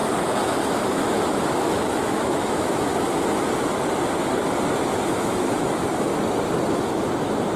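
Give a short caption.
Surf breaking on the shore mixed with the steady drone of fishing boat engines.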